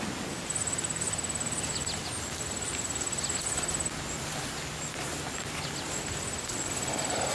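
A faint outdoor background of insects: a high, thin chirring trill that comes in repeated runs of about a second and a half each. A few faint ticks fall in between.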